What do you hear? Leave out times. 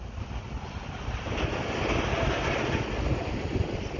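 Wind buffeting the microphone over a steady harbour rush of water and noise.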